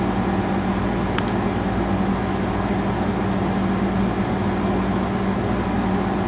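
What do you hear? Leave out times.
Electric motor-driven honey extractor running.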